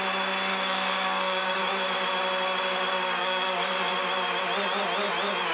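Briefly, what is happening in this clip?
Electric brushless motor and propeller of a Mini Talon FPV plane spinning up to a steady whine.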